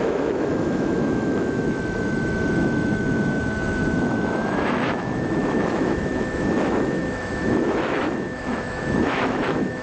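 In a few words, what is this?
model airplane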